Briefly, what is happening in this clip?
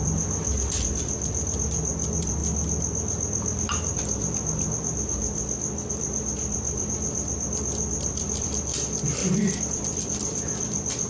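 Wooden spoon scooping guacamole out of a mortar bowl and dabbing it onto tacos: scattered soft clicks and taps.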